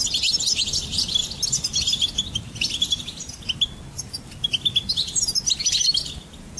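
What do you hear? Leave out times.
European goldfinch singing: long runs of rapid, high, tinkling twitters with short pauses between phrases.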